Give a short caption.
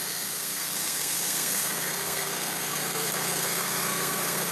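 Wood-Mizer LT15 portable bandsaw mill running steadily: its engine note under a loud, even hiss as the band blade saws along a squared log.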